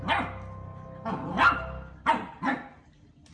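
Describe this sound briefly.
Golden retriever puppy barking, a run of about six short, sharp barks at uneven intervals.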